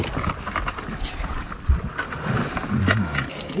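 A large bass being netted at the side of a fishing boat: water splashing and a jumble of irregular knocks and rustles as the fish thrashes and the net is hauled aboard.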